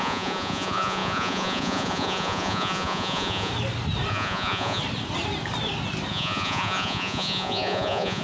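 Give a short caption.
Chickens clucking with a steady run of high bird chirps, in open-air surroundings.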